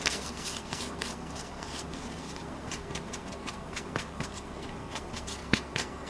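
Ink blending tool dabbed and swiped along the edges of a paper collage card to distress them with ink, a run of quick, irregular scratchy strokes with the card handled between them.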